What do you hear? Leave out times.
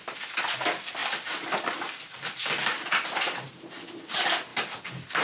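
Paper pages of a spiral-bound notebook being leafed through.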